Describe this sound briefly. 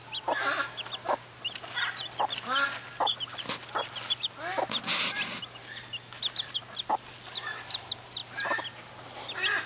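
Mother hen clucking to her chicks while they peep with short, high calls.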